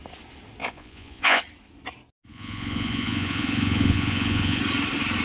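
Jawa 42 motorcycle's single-cylinder engine running steadily as the bike is ridden, beginning after a sudden cut about two seconds in. Before the cut, a few light clicks and one short, loud noise about a second in.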